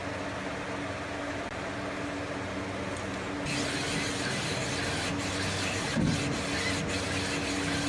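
Parts washer running with a steady hum, joined about three and a half seconds in by the hiss of flowing solvent. A single sharp knock about six seconds in, as the cylinder is handled in the tub.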